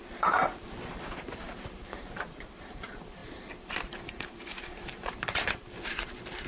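A few sharp clicks and light rustles as a knife cuts open the paper Microcrisp wrap on a glass pie plate, the clearest about half a second in and two more near the end. A steady faint hum and hiss runs underneath.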